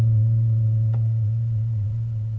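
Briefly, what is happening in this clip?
Andrea Tacchi classical guitar's final chord ringing on and slowly dying away, its low bass note lasting longest.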